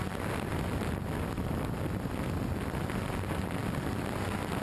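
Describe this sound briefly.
DJI Flame Wheel F550 hexacopter's brushless motors and propellers droning steadily right by the onboard microphone, with wind rushing over the mic.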